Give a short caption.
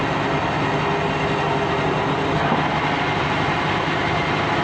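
Sawmill band saw running steadily, its blade ripping through red meranti timber.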